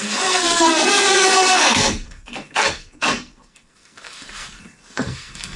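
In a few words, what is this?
power tool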